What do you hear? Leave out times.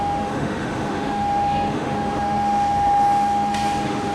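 Intermediate-frequency induction furnace running, giving off a steady whine that rises and falls in loudness, with a few short knocks.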